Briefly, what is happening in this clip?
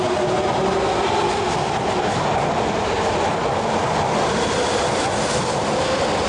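Osaka Midosuji Line 21 series subway train pulling out of an underground station.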